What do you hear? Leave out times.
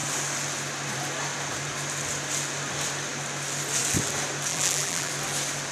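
Shop room tone: a steady low hum under indistinct voices, with scattered clicks and knocks as selfie sticks and their cardboard boxes are handled on a glass counter.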